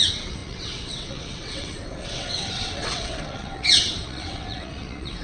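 Small birds chirping, with two loud, sharp calls that sweep down in pitch, one just after the start and one about four seconds in.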